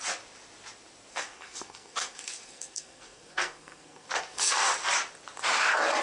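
Footsteps and rustling on dirt and leaf litter: irregular short scuffs, ending in two longer, louder scrapes about four and a half and five and a half seconds in.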